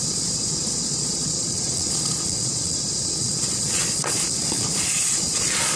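Cardboard product box handled and turned in the hand: a sharp tap about three and a half seconds in, a lighter one just after, and a brief rubbing of fingers on the box, over a steady hiss.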